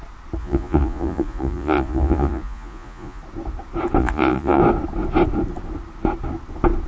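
Knocks, taps and scraping against an underwater action camera's waterproof housing, with a low rumble, heard through the housing. They come in two clusters, then two single knocks near the end.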